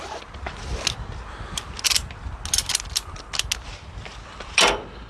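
Ratchet tie-down strap being fed back out of its released ratchet: irregular clicks and rattles from the mechanism as the webbing is pulled through, with one louder clank just before the end.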